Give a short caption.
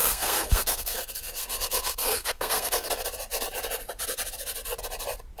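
Thick felt-tip marker drawn across paper: the tip rubbing and scratching in repeated strokes as the lines are traced, with a few brief pauses between strokes.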